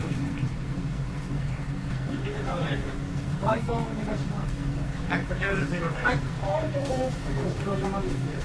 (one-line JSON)
{"title": "chome asakusa, tokyo - noodle soup restaurant", "date": "2013-11-16 17:33:00", "latitude": "35.71", "longitude": "139.80", "altitude": "10", "timezone": "Asia/Tokyo"}